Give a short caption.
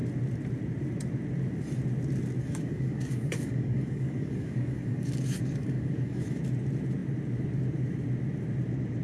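Steady low cabin drone of an Airbus A330-900neo airliner on descent, heard from a window seat: airflow and its Rolls-Royce Trent 7000 engines. A few faint clicks and rattles are scattered through it.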